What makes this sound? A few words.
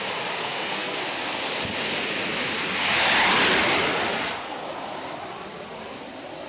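jet engine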